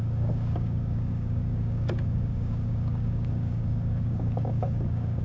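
Electric sewing machine running steadily, zigzag-stitching over a conductive thread fed down the ribbon's centre tunnel, with a few light clicks.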